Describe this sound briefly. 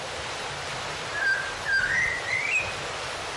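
Birds calling with short rising whistles and chirps over a steady rush of water.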